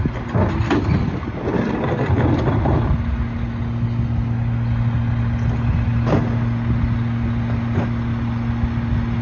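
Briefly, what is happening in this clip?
Mack LEU garbage truck's engine running with a steady hum while bins and recyclables knock and clatter into the McNeilus rear-loader hopper now and then.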